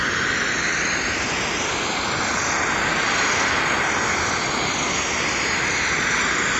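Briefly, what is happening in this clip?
Steady rainforest ambience: an even, unbroken hiss with no distinct calls standing out.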